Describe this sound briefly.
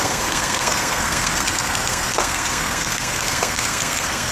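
White-lined sphinx moth's wings whirring as it hovers and feeds at flowers: a faint low hum under a steady hiss with scattered light ticks.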